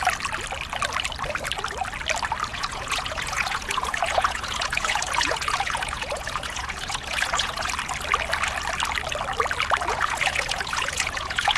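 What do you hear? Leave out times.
Small mountain stream splashing down a short rocky cascade into a pool.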